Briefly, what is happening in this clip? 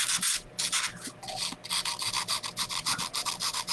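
Sanding pad rubbed back and forth over the chalk-painted edge of a coaster to distress the paint.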